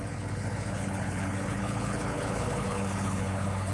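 Zero-turn riding mower running steadily with its deck cutting tall, thick grass, the engine's steady hum growing louder as it passes close, loudest about three seconds in.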